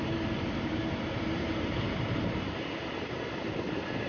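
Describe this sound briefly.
Steady city street traffic noise: a low rumble with a steady engine hum.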